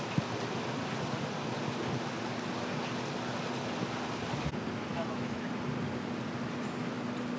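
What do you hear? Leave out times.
Steady hiss of rain and wet street ambience with a low steady hum running under it, shifting abruptly in level a few times.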